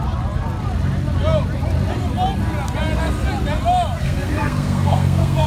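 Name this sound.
car engine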